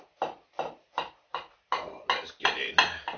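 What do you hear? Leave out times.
Knife sawing through a toasted cheese sandwich on a plate.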